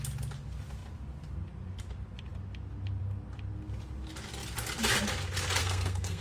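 Light clicks and rustling of ingredients being handled and added by hand to a blender jar, over a steady low hum.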